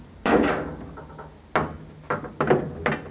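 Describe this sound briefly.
Irregular handling knocks and clicks, about seven in all, as a copper pipe with its brass union and olive is moved about and fitted onto a metal pressure cooker lid.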